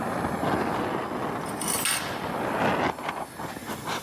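Oxyacetylene torch with a neutral flame running with a steady rushing hiss while heating a steel banjo fitting for silver soldering. A sharp click sounds about two seconds in, and the hiss drops off about a second later.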